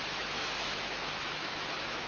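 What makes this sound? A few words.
noise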